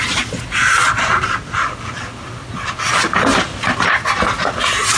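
Pages of a thin paperback children's book being turned and handled: paper rustling with small clicks, in two spells.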